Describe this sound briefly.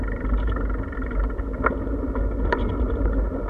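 Bicycle rolling along a paving-brick path: a steady low rumble of tyres and frame vibration, with scattered sharp clicks and rattles as it goes over the joints.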